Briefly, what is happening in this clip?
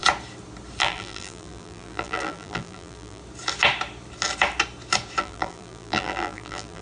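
Kitchen knife slicing garlic cloves on a plastic cutting board: irregular taps of the blade against the board, three of them louder than the rest.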